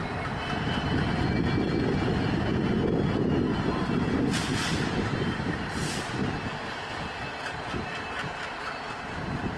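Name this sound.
diesel locomotive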